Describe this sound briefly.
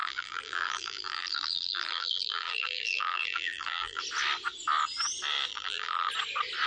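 A chorus of frogs croaking in fast, dense runs of pulses at a pond.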